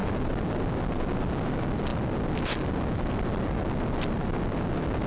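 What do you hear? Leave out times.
Loud, steady rushing hiss on the audio of the RC airplane's analog FPV video downlink, recorded in flight, broken by a handful of sharp clicks, two of them close together.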